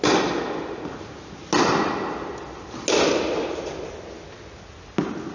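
Tennis balls struck by rackets and bouncing on an indoor court during a baseline rally: four sharp impacts, each ringing out in the hall's long echo.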